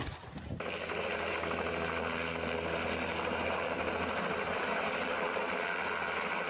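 A turbine helicopter's engine and main rotor running steadily at speed, cutting in abruptly about half a second in.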